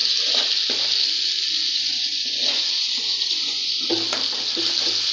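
Chopped tomatoes, green chilies and fried onions sizzling steadily in hot oil in a metal wok, stirred with a metal spoon.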